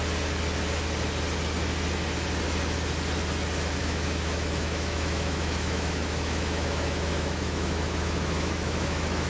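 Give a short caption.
Large vertical band sawmill running, a steady low hum under a loud, even rushing noise.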